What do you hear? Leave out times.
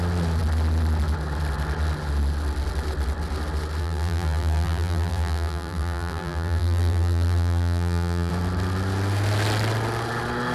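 Racing car engine running hard, its pitch climbing several times as it accelerates.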